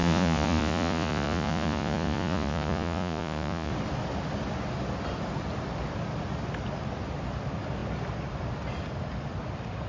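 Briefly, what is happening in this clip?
Passenger train coaches rolling through floodwater over the tracks, the wheels churning up water in a steady rushing splash with a low rumble. The sound fades steadily as the last coach passes and the train draws away.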